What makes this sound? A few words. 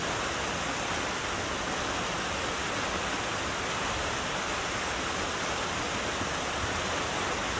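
noise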